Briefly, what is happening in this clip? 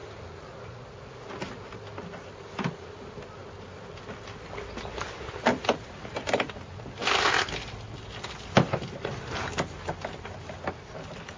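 Scattered plastic clicks, knocks and short scrapes as a Rug Doctor carpet cleaning machine is handled and its hoses are pushed into their ports.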